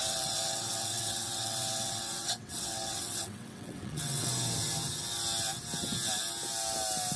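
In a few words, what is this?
bench grinder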